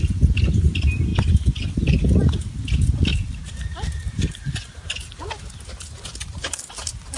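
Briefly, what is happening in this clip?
Horse cantering in a sand arena, its hoofbeats coming as a run of short knocks, with wind rumbling on the microphone.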